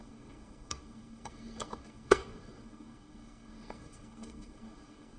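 Small sharp clicks and taps of a metal hooked depotting tool against eyeshadow pans as a pan is pried out of the palette, with the loudest click about two and a half seconds in. A low steady hum runs underneath.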